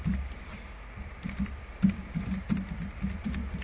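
Typing on a computer keyboard: an irregular run of keystroke clicks, with a lull after the first few keys and then a quicker run of keystrokes.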